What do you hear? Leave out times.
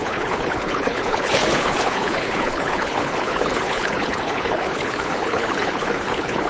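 Steady rushing water, swelling briefly now and then, as of surging flood water or waves.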